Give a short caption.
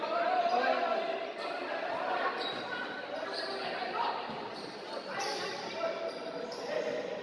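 Basketball bouncing on a hard indoor court in a large, echoing hall.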